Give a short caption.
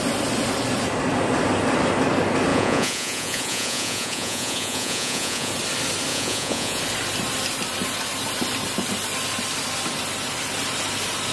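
Automatic washer-insertion machine running: a steady, dense hissing rattle from its vibratory bowl feeders and pneumatic parts, with a low hum underneath.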